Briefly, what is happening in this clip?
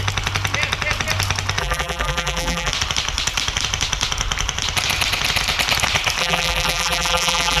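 Airsoft electric guns (AEGs) firing in rapid, rattling bursts during a game, with faint voices.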